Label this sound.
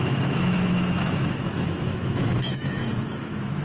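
engine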